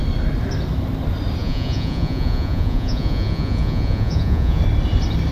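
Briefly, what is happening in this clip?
Railway station ambience: a steady low rumble from wind and a distant approaching passenger train.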